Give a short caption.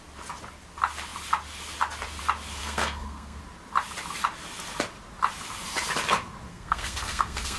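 Rotary cat toy with its wand moving under a nylon fabric cover: irregular rustling and clicking over a faint steady motor whine, with taps as a cat paws at the fabric.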